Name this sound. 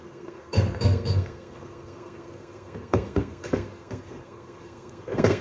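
pot and utensil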